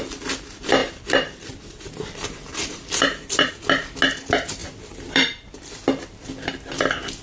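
Knife cutting down through the crisp baked puff-pastry crust of a meat pâté lorrain, a series of sharp crunches and cracks, mostly in two quick runs.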